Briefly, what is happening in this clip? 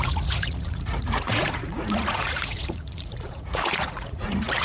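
Oars of a small rowboat dipping and splashing in calm shallow water, a few irregular strokes over a faint trickle of water.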